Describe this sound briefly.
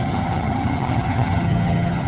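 Kubota U30-5 mini excavator's diesel engine running under hydraulic load as the boom, arm and bucket are worked, its pitch swelling now and then as the controls are moved. A few short, sharp clicks are heard over it.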